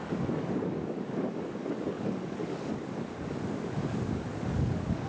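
Wind buffeting the microphone over the steady rush of rough surf churning against the pier below.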